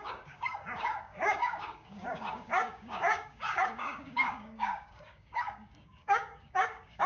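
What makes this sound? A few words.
dog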